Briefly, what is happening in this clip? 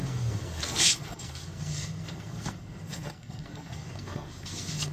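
The 1998 Dodge Ram 2500's 8-litre Magnum V10 running on the move, without much of a roar.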